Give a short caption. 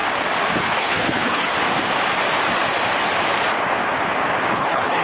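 Steady, even rush of moving water.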